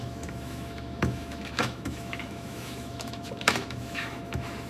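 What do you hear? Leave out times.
Tarot cards being dealt from a deck and laid down on a tabletop one after another: irregular light clicks, taps and card snaps.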